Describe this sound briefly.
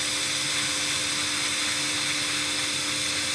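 TIG welding arc burning steadily from a Vevor 210A TIG welder: an even hiss with a constant hum underneath.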